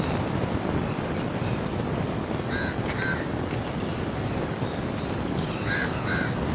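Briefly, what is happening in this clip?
A crow cawing in two pairs of short caws.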